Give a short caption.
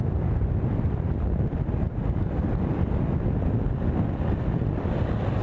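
The single-cylinder engine of a KTM 690 Enduro R dirt bike running steadily while riding, mixed with wind rush on the microphone.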